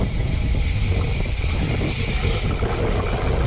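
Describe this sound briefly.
Wind buffeting the microphone, mixed with the rattle and tyre noise of a cyclocross bike ridden hard over rough ground.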